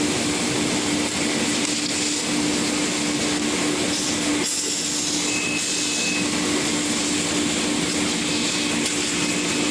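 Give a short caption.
Steady running noise of sanding-belt production machinery: a constant motor hum under an even rushing noise, with a faint high whine that comes and goes several times.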